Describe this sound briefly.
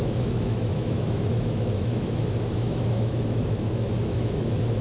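Steady, loud low drone of a paint spray booth's air-handling fans running.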